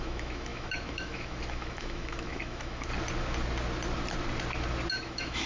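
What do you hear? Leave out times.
Chopsticks clicking and scraping against a ceramic bowl while rice is eaten straight from it.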